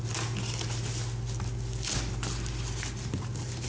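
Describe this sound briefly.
A large cardboard shipping carton being handled and opened, with cardboard scraping, plastic wrap rustling and heavy thuds.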